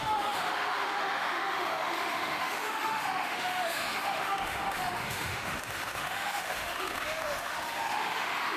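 A basketball dribbled on a hardwood gym floor, heard against a steady background of many crowd voices echoing in the gym.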